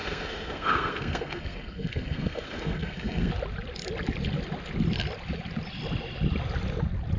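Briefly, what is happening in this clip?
A hooked carp splashing at the surface of a creek close to the bank, over wind buffeting the microphone.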